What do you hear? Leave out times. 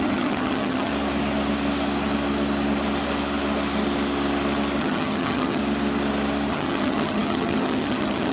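Air force AgustaWestland AW109 helicopter running on the ground, its turbine engines and rotor giving a steady, unchanging hum and whine at ground idle before takeoff.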